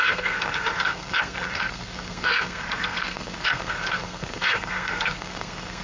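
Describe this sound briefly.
A rotary-dial telephone is being dialed.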